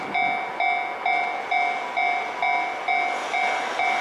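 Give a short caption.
A level-crossing warning bell rings in an even, repeating rhythm while an approaching train's sound slowly builds.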